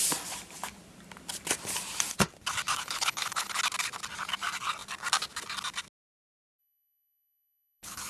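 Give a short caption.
Posca paint marker drawing on a kraft-paper sketchbook page: faint scratchy strokes in short runs with pauses.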